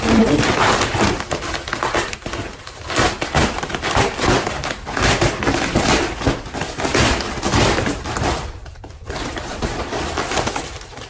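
Plastic mailer bag crinkling and rustling as it is handled and pulled open, in dense irregular crackles with a short lull about eight and a half seconds in.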